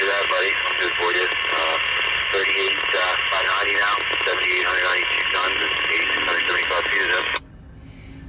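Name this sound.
freight train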